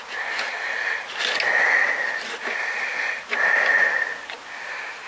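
A man breathing through his nose close to the microphone, a hissy breath swelling and fading about once a second, with a couple of faint clicks.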